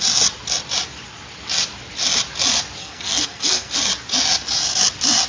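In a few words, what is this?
rasping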